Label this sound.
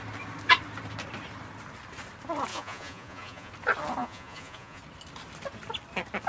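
chickens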